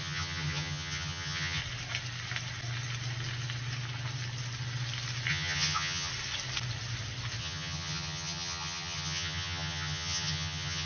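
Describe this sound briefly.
Flour-dredged bone-in chicken pieces frying in hot oil in a nonstick pan: a steady sizzle, with a few clicks of metal tongs as the pieces are placed and turned.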